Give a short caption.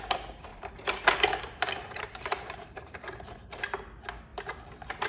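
Plastic wiring connectors and braided harness clicking and rattling against the motorcycle's plastic parts as they are pulled through a tight gap one at a time: an irregular string of small clicks and rustles.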